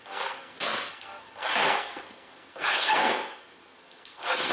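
Electric lifter motor of a featherweight combat robot running in several short bursts, driving the flipper arms up and down through its sprocket and chain.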